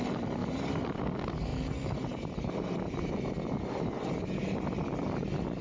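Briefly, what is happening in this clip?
Honda CRF300L motorcycle engine running under way, its pitch rising and falling a few times with the throttle, under a heavy steady rumble of wind on the microphone.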